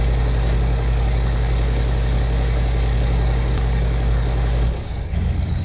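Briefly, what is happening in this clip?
1996 Chevy K1500's 6.5 L turbo diesel running at a steady high idle with a high turbo whistle.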